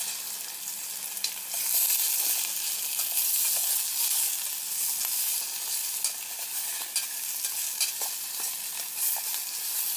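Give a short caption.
Sliced potatoes, onion and garlic sizzling in a mess tin over hot coals.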